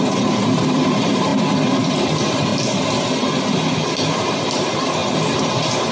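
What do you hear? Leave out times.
Steady rain with scattered sharper drop clicks, mixed over the low, steady rumble of a train heard from on board.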